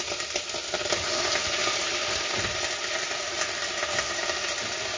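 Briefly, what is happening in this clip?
Raw chicken pieces sizzling as they are dropped into a hot steel pot.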